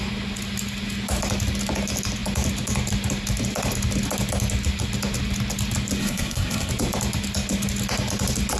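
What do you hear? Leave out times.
Typing on an Apple Magic Keyboard 2's low-profile scissor-switch keys: a quiet, continuous run of quick, irregular key clicks.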